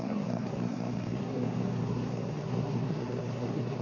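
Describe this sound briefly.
Steady low mechanical hum of a large room's background, like air handling, with no clear single events.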